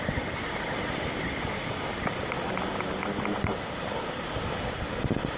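Steady rush of surf breaking on rocky lava coast, with wind on the microphone. A run of small clicks is followed by one sharp loud knock about halfway through, then a few dull thumps near the end.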